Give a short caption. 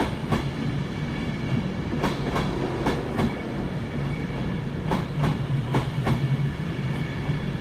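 A train running on the rails: a steady low rumble with many sharp clicks of wheels over rail joints, the hum swelling and fading several times.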